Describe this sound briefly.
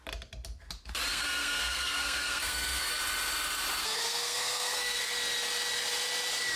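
Cordless drill and rotary tool running with wire brushes and grinding bits against rusty cast iron, in a run of short clips.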